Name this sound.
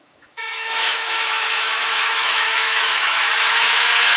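electric motor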